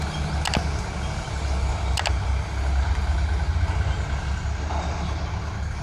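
Low, steady rumble of a heavily loaded goods truck's diesel engine approaching on the road. Sharp double clicks come about half a second in and again about two seconds in.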